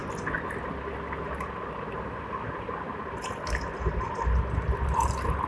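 Carbonated soft drink poured from a stainless steel bowl into glasses, a steady trickle and splash of liquid, louder and more uneven about three to five seconds in as the second glass fills.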